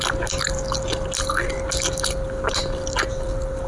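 A person chewing food close to the microphone, with sharp wet mouth clicks every half second or so.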